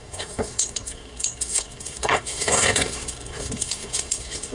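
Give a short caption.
Small steel bracket pieces and nuts clinking and tapping as they are handled and set down on a wooden workbench: scattered, irregular metallic knocks.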